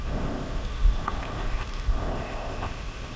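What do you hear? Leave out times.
Muffled underwater rumble of water moving around a submerged camera.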